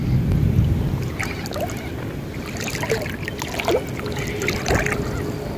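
Wind rumbling on a phone microphone over shallow water lapping at the shore, with a few faint clicks.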